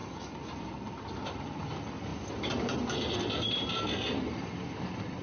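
A heavy flatbed semi-trailer truck loaded with a steel box girder rolling slowly past, its tyres and trailer giving a low rumble and rattle. The noise swells about two seconds in as the trailer's axles come by, with a few short high squeals.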